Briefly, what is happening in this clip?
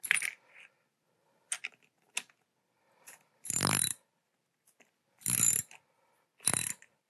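Socket wrench and steel parts clanking and clicking as the nuts on the T-bolts holding a machinist's vise to a magnetic vise mount are loosened and reset: a string of separate sharp metal knocks at uneven spacing.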